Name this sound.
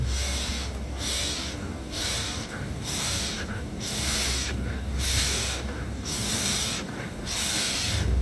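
straw blowing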